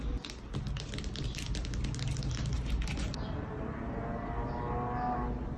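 Quick, irregular light clicks and taps of decorated fake claw nail tips being handled and adjusted on the fingers, stopping about three seconds in.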